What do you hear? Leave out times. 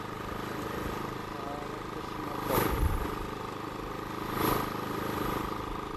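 Small petrol engine of a walk-behind tiller running steadily under load while tilling soil, with a few brief louder swells.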